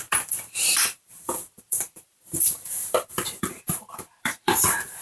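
Items being shifted around inside a cardboard box by hand: irregular short rustles, clicks and knocks.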